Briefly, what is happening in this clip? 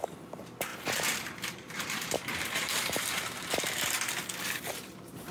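Plastic bag of shredded cheese crinkling and rustling as cheese is shaken out of it, with a few sharp clicks among the crinkling.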